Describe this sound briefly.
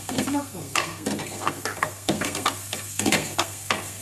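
Steel ladle scraping and knocking against an aluminium wok while stirring chopped vegetables sizzling in hot oil: a quick, irregular clatter over a steady sizzle.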